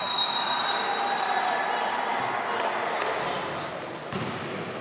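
Basketball being played on an indoor hardwood court: sneakers squeaking on the floor and the ball bouncing a couple of times near the end, over the hall's echoing background noise.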